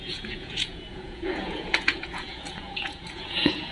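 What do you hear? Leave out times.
Steel spoon scraping and tapping against a stainless steel plate while a soft dough is scooped up. There are a few sharp metallic clicks.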